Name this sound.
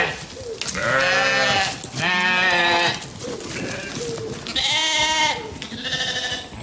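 sheep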